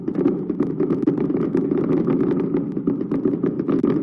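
Firecrackers going off outside in a long, continuous crackle of rapid pops over a dense din.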